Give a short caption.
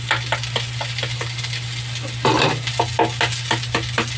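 Potato chunks sizzling in hot oil in a wok while a metal spatula stirs them, scraping and knocking against the pan again and again.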